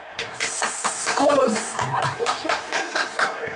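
A quick run of sharp hand claps, about five a second, with a short falling vocal cry about one and a half seconds in.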